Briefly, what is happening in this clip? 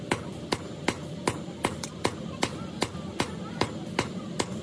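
Sledgehammers beating red-hot truck leaf-spring steel on an anvil during hand forging.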